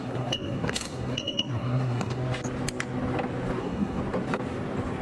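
Scattered small clicks and taps of gloved hands and tools handling cables and screw terminals inside a metal battery box, with a few short, high, ringing ticks.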